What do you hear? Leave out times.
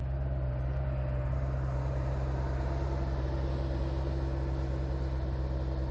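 Bobcat 763 skid-steer loader's diesel engine running under way.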